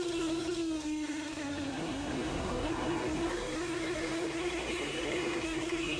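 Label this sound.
quadcopter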